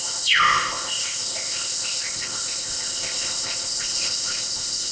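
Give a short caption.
A run of animal sounds.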